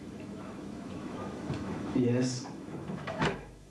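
A wooden door's handle and latch clicking once, sharply, as the door is opened near the end; shortly before it, a brief call from a voice.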